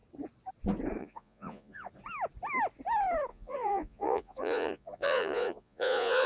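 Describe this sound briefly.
Puppies whimpering and yelping: a string of short, high cries that fall in pitch.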